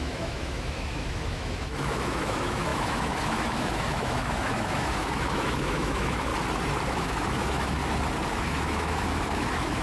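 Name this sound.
waterfall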